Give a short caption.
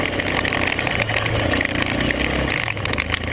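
Off-road vehicle engine running steadily while riding a gravel dirt trail, its pitch shifting a little up and down, under a constant rushing noise.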